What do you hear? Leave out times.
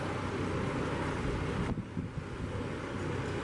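John Deere utility tractor's diesel engine running as it tows a small flatbed trailer at low speed.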